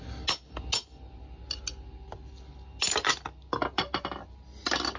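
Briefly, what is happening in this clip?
Plastic handle of a screwdriver striking an aluminium motorcycle crankcase half to knock the cases apart. It gives irregular sharp knocks and metallic clinks: a few single strikes.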